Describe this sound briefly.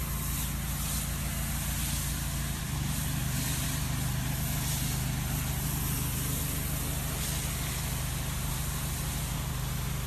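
Motor of a spray rig running steadily, with the hiss of the spray as a foaming bleach and soap solution is laid onto a concrete sidewalk.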